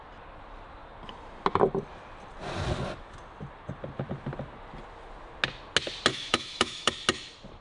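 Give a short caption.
Hand-tool work on a Harley-Davidson WLA gearbox casing as its nuts are tightened.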